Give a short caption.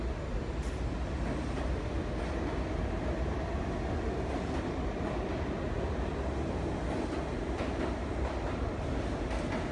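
R68 subway train accelerating out of the station past the platform: a loud, steady rumble of wheels and motors with a slowly rising whine, and a few sharp clacks from the wheels on the rails.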